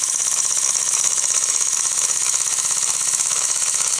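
1929 Meccano toy steam engine running in steam: a rapid, even chuffing of about eight beats a second over a steady high hiss.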